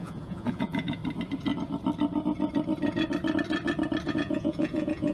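Koala bellowing: a low, rapidly pulsing growl that grows louder about a second in.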